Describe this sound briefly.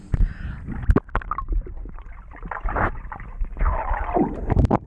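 Muffled underwater sound of a swimming pool picked up by a submerged camera: gurgling bubbles and sharp clicks and knocks of water against the housing.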